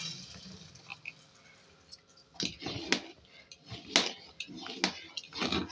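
Metal ladle stirring thick, wet khichdi in a pressure cooker: squelching stirs with sharp scrapes and knocks of the ladle against the pot, coming thickest in the second half.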